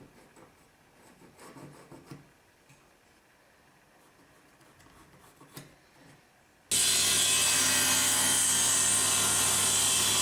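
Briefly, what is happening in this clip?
A power saw switched on, running steadily while a block of sapele mahogany is fed through it.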